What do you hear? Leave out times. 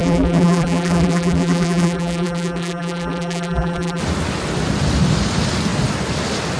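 Thunder rumbling over steady rain.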